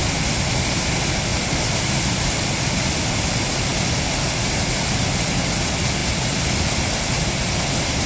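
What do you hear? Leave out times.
Water pouring over a low concrete weir into a shallow stream: a steady rushing noise that never changes.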